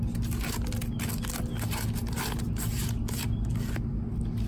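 Blue tape being peeled and unwound off a hand, crackling and ripping in quick irregular spurts.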